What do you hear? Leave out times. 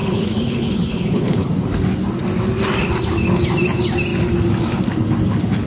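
Footsteps of slide sandals scuffing and slapping on asphalt in a walking rhythm, with a dog walking alongside, over a low steady outdoor hum.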